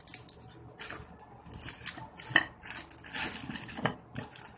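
Small foil-wrapped chocolates being handled and sorted by hand: short, irregular crinkling rustles of the wrappers with a few light clicks.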